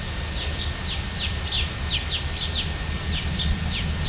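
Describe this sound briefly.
Small birds chirping over and over in quick short calls, over a steady low rumble.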